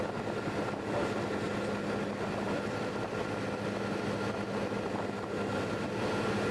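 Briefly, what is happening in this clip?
Light aircraft's piston engine and propeller droning steadily in cruise, heard from inside the cabin over a constant rush of air noise.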